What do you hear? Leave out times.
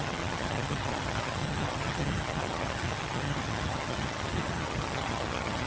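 Heavy rain falling steadily on a tent, a dense, even hiss.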